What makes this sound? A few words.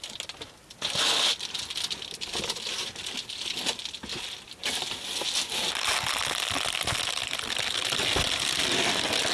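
foil window cover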